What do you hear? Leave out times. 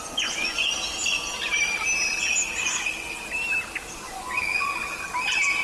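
A dense chorus of calling animals: many overlapping chirps, trills and short calls that swell and fade several times over a faint hiss.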